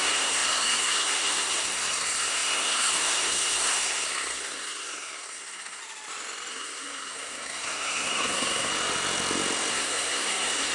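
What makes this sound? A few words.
motor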